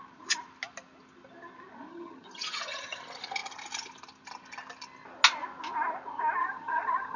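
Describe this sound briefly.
Cooking sounds from a portable butane camp stove: handling clicks and crackle.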